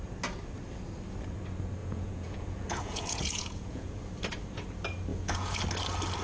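Self-service soft-drink dispenser pouring a drink into a cup: a rushing pour that starts about five and a half seconds in and carries on. Before it come a few clicks and a brief hiss, over a steady low hum.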